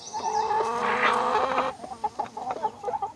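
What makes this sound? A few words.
chickens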